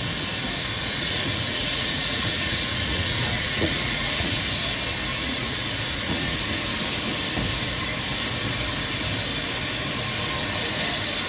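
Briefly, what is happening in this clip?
Steam-hauled train running on the line.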